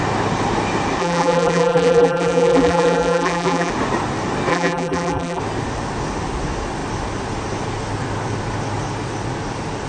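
Indian Railways locomotive horn blowing one steady note for about two seconds, with a shorter, fainter horn near the end. Under it runs the steady low rumble of trains on the line.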